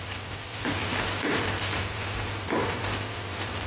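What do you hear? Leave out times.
Raw prawn crackers (kerupuk) frying in hot oil in a pan.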